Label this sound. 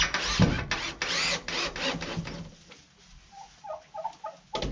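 cordless drill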